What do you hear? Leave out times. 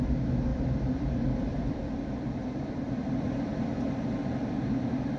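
Steady, even rumble of automatic car wash machinery, heard muffled from inside the car's cabin.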